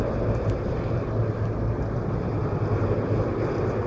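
Steady low rumble of outdoor background noise with a constant low hum underneath; no distinct events.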